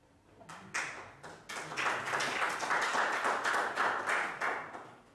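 Audience applauding: a few scattered claps about a second in swell into full applause, which thins out and stops just before the end.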